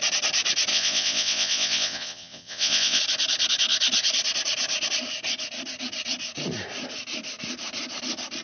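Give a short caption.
Coarse 60-grit sandpaper rubbed by hand in fast back-and-forth strokes over the old wooden top of a drawer.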